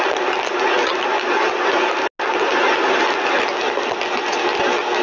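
Lab compressor rig running steadily at full design speed of 7200 RPM: a dense rush of air and machine noise with a few faint steady tones. The sound cuts out for a split second a little under two and a half seconds in.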